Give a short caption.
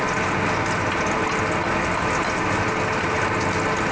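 Small pieces of boiled pork sizzling in hot oil in a frying pan, turned with a spatula, with a few taps of the spatula against the pan.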